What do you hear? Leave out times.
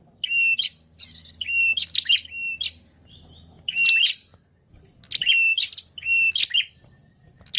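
Ashy tailorbird (red-headed prenjak) calling.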